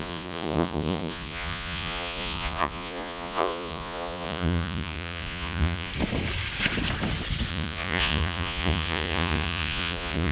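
Mountain bike ridden down a wet, muddy trail: wind rushing over the microphone, tyres going through wet mud, and a run of sharp knocks and rattles from the bike over rough ground.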